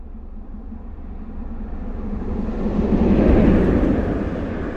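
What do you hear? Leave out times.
DB class 01 steam locomotive 01 202 and its train of coaches passing at high speed.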